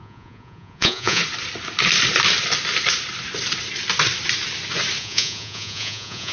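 A bow shot about a second in: a single sharp snap as the arrow is loosed and strikes a whitetail buck. The deer then crashes away through dry leaves in a run of rustling and crackling that thins out.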